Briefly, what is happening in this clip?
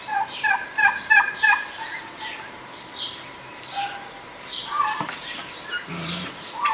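Birds calling in a yard.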